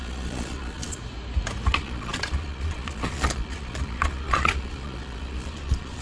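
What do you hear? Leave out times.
Scattered light clicks and taps of small RC car parts being handled on a workbench, irregular and at no steady rhythm, over a steady low hum.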